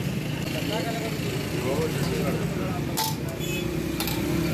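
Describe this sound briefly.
Roadside street noise: running vehicle engines and a low hubbub of voices, with a few short sharp clicks, such as a steel ladle knocking against a steel cooking pot.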